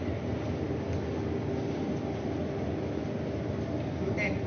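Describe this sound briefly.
Steady low mechanical rumble with a faint steady hum, unchanging throughout, typical of ventilation or refrigeration running in a commercial kitchen or buffet area.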